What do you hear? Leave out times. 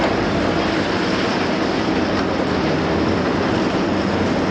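Liebherr 954 long-front demolition excavator working, its six-cylinder 10.5-litre diesel running steadily under hydraulic load, with the grinding and crunching of concrete being torn down. A couple of sharp cracks stand out from the steady noise.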